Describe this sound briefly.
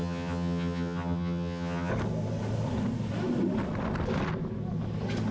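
Fishing boat's engine and deck machinery running with a steady low drone. Scattered knocks and clanks come as a steel-mesh crab pot is hauled over the rail and set down on the deck.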